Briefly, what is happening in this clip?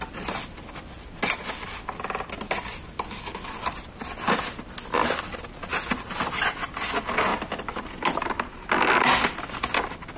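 A clear plastic blister pack and its printed card backing being handled and pulled apart: irregular crinkling, crackling and tearing. There are a few sharp snaps.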